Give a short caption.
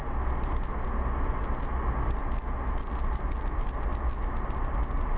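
Steady low road and engine rumble of a car driving at highway speed.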